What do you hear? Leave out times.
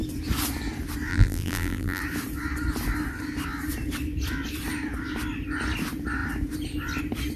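Crows cawing over and over in quick succession, over a steady low hum.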